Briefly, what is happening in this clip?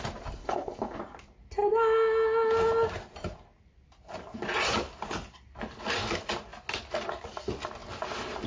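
A cardboard shipping box is handled and opened on a tabletop.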